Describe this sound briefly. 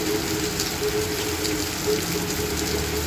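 Steady rain falling on wet pavement, puddles and parked cars, an even hiss throughout.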